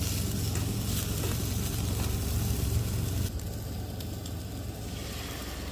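Marinated beef short ribs (LA galbi) sizzling and crackling on a charcoal grill, with a low rumble underneath.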